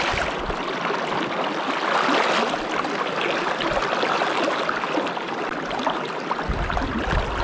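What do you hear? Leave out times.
A shallow stream running fast over rocks right at the microphone, a steady rushing babble.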